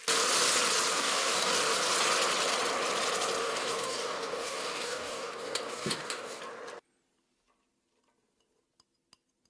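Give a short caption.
Sugar syrup bubbling quietly in a stainless steel saucepan.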